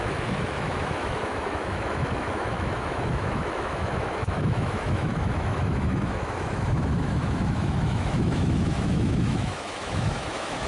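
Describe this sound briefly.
Mountain stream rushing down a steep rock slab.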